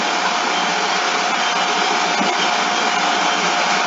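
Steady hiss of background noise with a faint, even tone running through it, and no speech.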